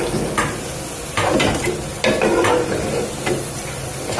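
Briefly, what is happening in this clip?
Wooden spoon knocking and scraping in a pot of frying oil as fried dough balls are scooped out and tipped into a paper-towel-lined metal colander: faint, irregular knocks and clicks.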